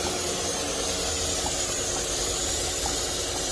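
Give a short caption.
Richpeace computerized pattern sewing machine running continuously as it quilts a panel: a steady mechanical whir and hiss with faint regular needle ticks, and slow rising and falling whines as the clamp frame drives back and forth.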